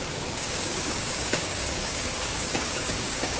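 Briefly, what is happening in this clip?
Steady outdoor hiss with a few faint ticks scattered through it.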